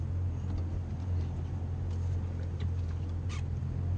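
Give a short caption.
A boat's engine running steadily at idle, a low even hum.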